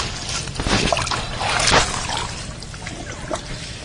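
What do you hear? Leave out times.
Hands digging and squelching through wet, watery mud, with sloshing and a few short, sharp smacks.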